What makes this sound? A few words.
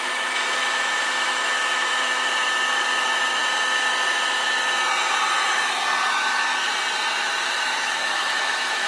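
heat gun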